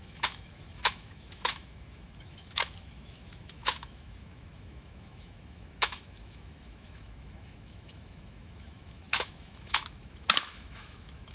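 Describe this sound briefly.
Sharp, irregular clacks from an honor guard's ceremonial drill on stone paving, about a dozen in all.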